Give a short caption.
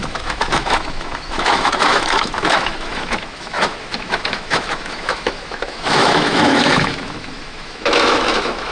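Stones clacking and clattering as rocks are loaded into a wheelbarrow and tipped onto a rock-built road fill.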